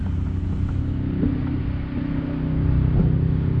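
A vehicle's engine running steadily while the vehicle moves along, getting a little louder in the second half.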